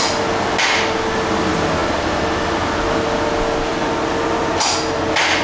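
Toyota Land Cruiser 105-series starter motor whirring with a steady whine, with four sharp clunks: two near the start and two around four and a half seconds in. The starter is playing up.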